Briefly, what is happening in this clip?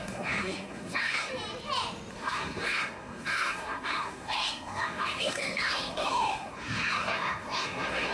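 High voices of young children speaking their lines on stage, one after another in quick turns, over a steady low hum.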